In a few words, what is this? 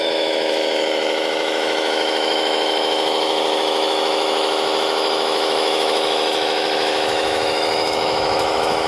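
RC truck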